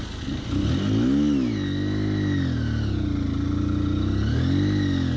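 Honda CBF150's single-cylinder four-stroke engine revving hard as the motorcycle strains up a very steep dirt slope, the revs rising and falling twice. The engine lacks the power to make the climb.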